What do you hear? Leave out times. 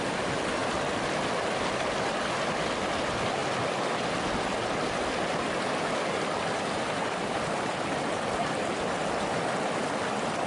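Steady rushing of flowing water, an even noise with no breaks or distinct events.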